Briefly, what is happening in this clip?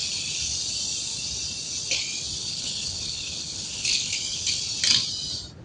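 Turbo Racing C75 1:76 micro RC car running laps: its tiny electric motor and gears give a steady, high-pitched hissing whir, with a few light clicks along the way.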